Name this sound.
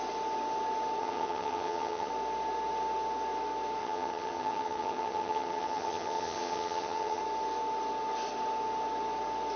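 disc sander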